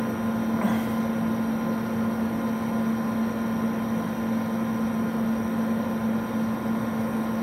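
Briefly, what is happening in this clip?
Tektronix TDS5034B oscilloscope booting after power-on: its cooling fans run with a steady hum and an even whoosh.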